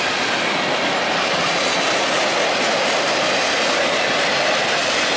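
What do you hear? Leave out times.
Manifest freight train rolling past at close range: a steady, loud noise of steel wheels running on the rails as boxcars, tank cars and covered hoppers go by.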